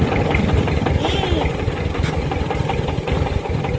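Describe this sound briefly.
Old diesel engine of a mobile rice-milling rig chugging with a rapid, even exhaust knock (the 'ledok' of an old diesel) as it drives off, slowly fading.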